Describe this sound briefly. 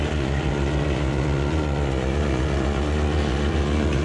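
Excavator's diesel engine running steadily under hydraulic load, close up from the operator's seat, while its arm and grab move branches.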